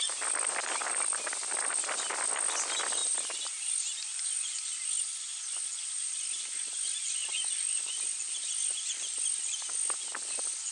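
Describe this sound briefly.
Outdoor bush ambience: a steady, high-pitched pulsing trill throughout.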